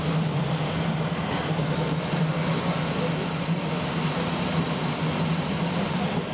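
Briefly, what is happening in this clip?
Tram running along the track: a steady rumble with a low hum and a few faint clicks.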